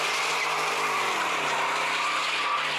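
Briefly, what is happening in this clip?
A car drifting.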